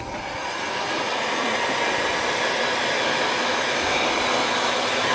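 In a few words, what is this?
heat gun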